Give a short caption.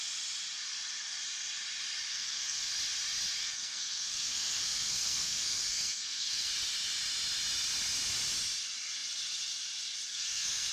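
Loud, continuous hiss of steam from the three-cylinder Peppercorn A1 Pacific steam locomotive 60163 Tornado, vented from the front of the engine at the cylinders.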